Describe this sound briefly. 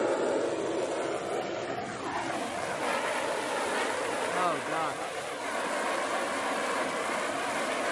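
A hard water jet spraying onto the vinyl liner of an above-ground pool, washing off green algae grime, over a steady machine-like hum.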